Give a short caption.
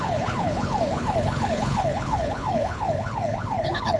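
Vehicle siren on a fast yelp.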